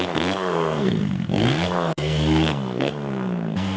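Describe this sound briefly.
Kawasaki KLX140 dirt bike's four-stroke single-cylinder engine ridden wide open, its pitch rising and falling over and over as the rider revs through the gears and backs off for turns and jumps.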